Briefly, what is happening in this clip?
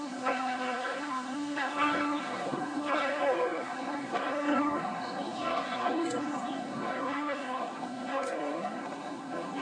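Two swinging church bells of Västerås Cathedral.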